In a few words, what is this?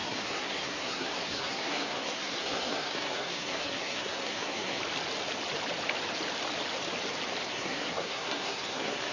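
stream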